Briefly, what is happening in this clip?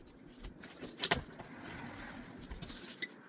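Sharp plastic clicks and knocks from a Skip Hop activity center's frame as its legs and base are handled, with light rustling between them.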